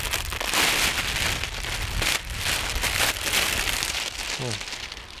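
Clear plastic wrapping crinkling and crackling as it is handled and pulled off a compound bow, a dense continuous run of crackles.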